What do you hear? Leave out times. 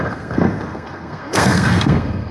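Fireworks going off: a string of sharp bangs and pops.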